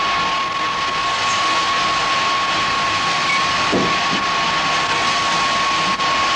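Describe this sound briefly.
Steady hiss carrying one constant high-pitched tone that holds at the same pitch throughout.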